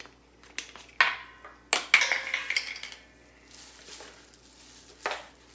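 Kitchen clatter from a seasoning shaker and a plastic mixing bowl while chicken breast is seasoned by hand. A few sharp knocks come about one and two seconds in, the second with a brief ringing, and another near five seconds, with quieter handling and rubbing in between.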